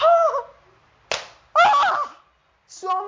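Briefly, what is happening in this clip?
A woman's loud, shocked wordless exclamations.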